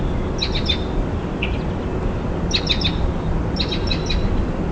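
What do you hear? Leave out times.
Songbirds singing and calling.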